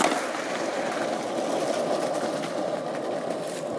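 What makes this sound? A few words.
skateboard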